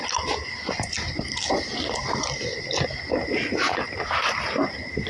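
Close-up wet chewing and mouth clicks of a man eating roti, with soft crackles as the flatbread is torn by hand. A faint, steady high-pitched tone sits underneath.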